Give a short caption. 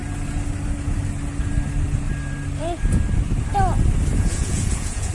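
Diesel engine of a CAT 444F backhoe loader running under hydraulic load as its front loader lifts a car wreck.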